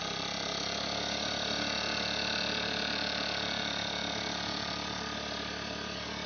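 Small engine of a motorized backpack fertilizer blower running steadily at an even speed while it blows fertilizer across a rice paddy.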